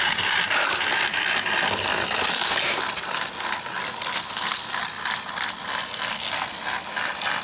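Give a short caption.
Battery-powered TrackMaster Thomas toy engine running on plastic track, its geared motor making a rapid clicking rattle.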